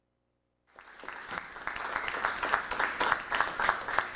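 Silence, then about a second in an audience breaks into applause, many hands clapping steadily.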